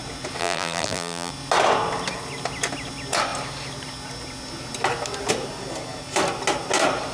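Irregular clicks and knocks of a nut driver and a metal capacitor mounting bracket being worked loose inside an air conditioner's control panel. The loudest knock comes about one and a half seconds in.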